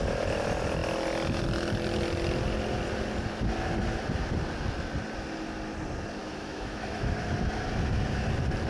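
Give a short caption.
Motorcycle engine running while riding.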